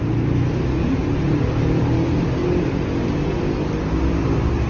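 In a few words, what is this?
vehicle engine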